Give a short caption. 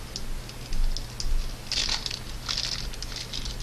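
Packaging being handled: paper and a clear plastic bag rustling and crinkling.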